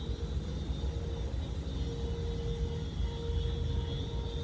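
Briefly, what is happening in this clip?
Steady engine-and-pump drone of a pressure washer.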